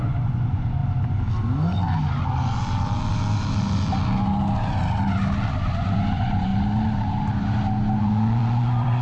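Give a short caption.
Drift car's engine revving up and down while the car slides sideways through the corners, its tyres squealing and skidding.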